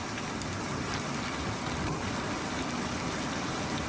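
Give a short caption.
Tyre and road noise of a car driving, heard from under the car beside the rear wheel, with wind rushing over the microphone. The noise swells and fades with a few low thumps and faint rising-and-falling tones now and then.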